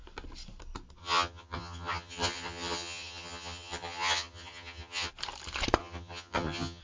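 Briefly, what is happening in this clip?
Clear plastic wrapping of a trading-card box and pack being torn open and crinkled by hand: a run of crackling rips and rustles.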